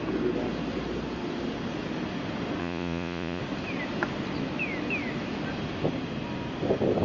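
Steady city traffic noise with wind on the microphone. A few short high chirps come about halfway through, and a brief louder sound near the end.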